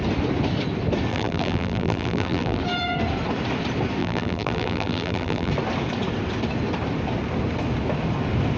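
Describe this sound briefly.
HGMU-30 diesel-electric locomotive running at speed, heard from its side: a steady rumble of engine and wheels on rail.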